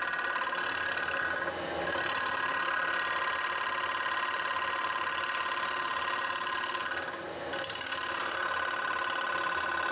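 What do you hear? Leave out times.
Milling machine end mill cutting a metal cover: a steady, loud cutting whine with several ringing tones.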